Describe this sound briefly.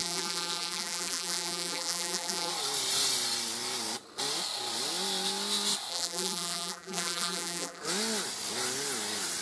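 Pneumatic 5-inch high-speed sander grinding weld beads flush on a sheet-metal patch panel, its pitch swinging up and down as the disc bites and frees.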